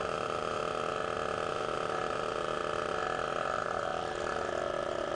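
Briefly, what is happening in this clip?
Portable electric car tyre compressor running steadily, pumping air into a tyre: an even mechanical hum with a buzzing tone that holds at one level throughout.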